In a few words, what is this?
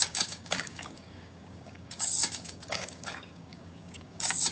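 dog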